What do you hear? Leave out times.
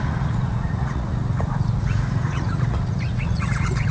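Eastern rosellas chattering faintly.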